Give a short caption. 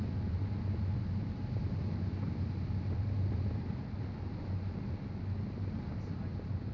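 Wind rushing over the microphone of a camera carried on a paraglider in flight, a steady low rumble.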